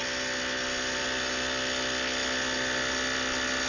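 Bosch GDX18V-1800C 18 V cordless impact driver hammering steadily at full speed, driving a bolt tight.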